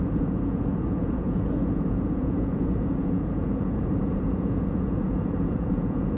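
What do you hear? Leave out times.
Steady cabin drone of an Airbus A320neo airliner in cruise, the engine and airflow noise heard from a window seat over the wing, with a steady low hum running through it. The engines are CFM LEAP-1A turbofans.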